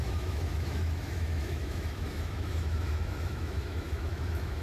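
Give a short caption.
Freight cars of a long CN freight train rolling past: a steady low rumble of steel wheels on rail, with light clicking as the wheels cross rail joints.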